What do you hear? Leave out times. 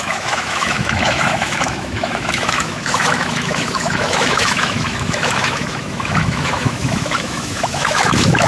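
Two people wading through shallow water, splashing and sloshing.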